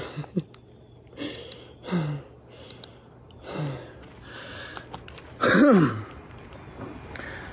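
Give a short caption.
A man breathing hard and out of breath after exertion.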